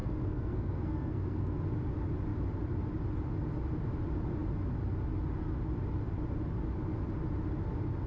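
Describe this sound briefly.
Steady cabin noise inside an Airbus A220 on approach: the rumble of airflow and its Pratt & Whitney PW1500G geared turbofans, with a few steady humming tones over it.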